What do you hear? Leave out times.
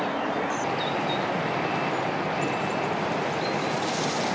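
Steady rush of flowing river water, the river running with water let out upstream, with a few faint high chirps.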